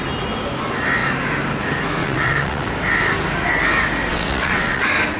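A bird calling repeatedly in short calls, starting about half a second in and coming every half second to a second.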